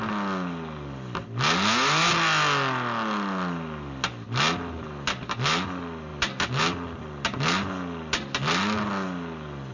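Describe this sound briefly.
BMW M2 Competition's twin-turbo straight-six, breathing through Akrapovic downpipes and exhaust. First it accelerates away with its pitch climbing.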